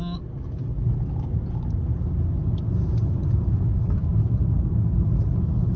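Road and engine noise inside a moving small Chevrolet car: a steady low rumble that grows louder over the first second or so, then holds.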